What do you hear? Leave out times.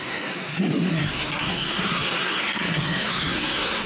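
Electric RC touring car's brushed motor whining, its pitch rising and falling with the throttle as the car laps the track.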